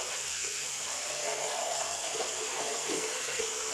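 Shower water running steadily, a constant hiss of spray falling in a small tiled bathroom.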